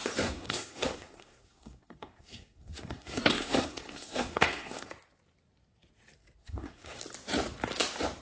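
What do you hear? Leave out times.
Thick glossy slime mixed with clay being squeezed, stretched and pressed by hand, giving dense crackling and popping clicks in bursts, with three short pauses between handlings.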